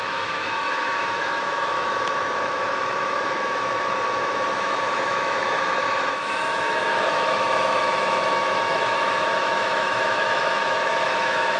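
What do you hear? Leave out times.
Milling machine spindle running through its gearbox, a steady gear whine with several tones, as a drill bit in the spindle chuck bores horizontally into a casting.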